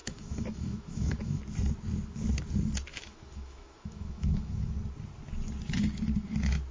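Small toy car's wheels rolled and scraped across a microphone grille, giving a close, low rumble in two stretches with a short break about halfway through, dotted with light clicks. The rumble drops away near the end, and one sharp click closes it.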